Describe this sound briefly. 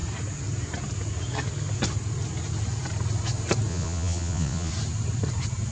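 A steady low rumble, like a motor running nearby, with a thin steady high whine above it and a few faint clicks.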